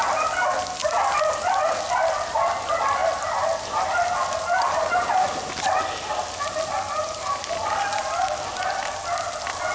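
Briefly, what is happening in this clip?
A pack of beagles baying on a rabbit's track.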